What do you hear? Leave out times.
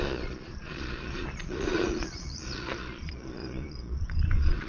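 Outdoor riverbank ambience: wind rumbling on the microphone.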